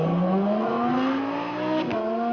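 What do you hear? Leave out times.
Lamborghini Huracán's naturally aspirated V10 accelerating hard.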